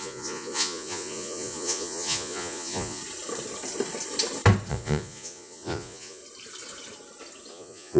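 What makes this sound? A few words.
kitchen faucet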